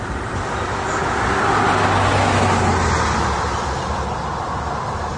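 A car passing by on the street, its sound swelling to a peak about two seconds in and then fading away.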